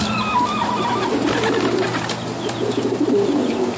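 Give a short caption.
A flock of domestic pigeons cooing, many wavering low coos overlapping with no break.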